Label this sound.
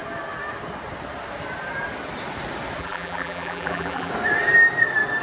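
amusement ride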